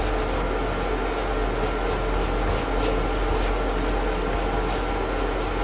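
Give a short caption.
Pencil sketching on paper: many quick, short scratching strokes, with a faint steady hum underneath.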